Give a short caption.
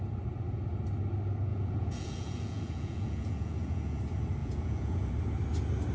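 Diesel locomotive engine running with a deep, steady rumble beside a train.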